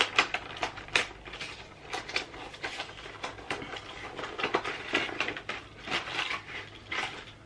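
Hands opening a fishing lure's plastic packaging: irregular crinkling, cracking and clicking of the plastic.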